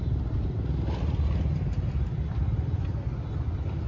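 Busy city street ambience: a steady low rumble of passing traffic with faint scattered higher sounds.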